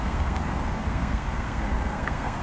Train Passing By Slow Medium Speed R to L
Multiple takes of a train passing by.